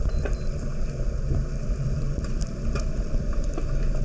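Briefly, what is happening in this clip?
Underwater ambience heard through a camera: a steady low rumble with many scattered sharp clicks and crackles.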